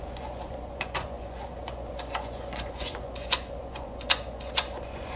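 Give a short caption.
Small metal lock washers and 7mm nuts clicking and tapping against the fan motor bracket of a climate control unit as they are fitted by hand.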